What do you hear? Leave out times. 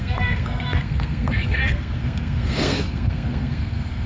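Wind rumbling on the microphone.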